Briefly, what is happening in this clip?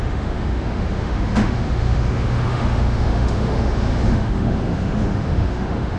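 Steady low rumble of city street traffic.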